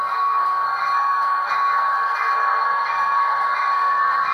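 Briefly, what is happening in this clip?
Sound decoder of a Rapido F40PH HO model locomotive playing its diesel locomotive sound through its small speaker.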